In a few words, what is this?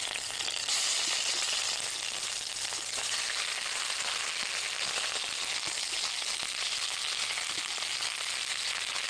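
frying onions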